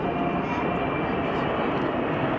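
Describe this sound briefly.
Military jet aircraft flying over in formation: a continuous jet roar.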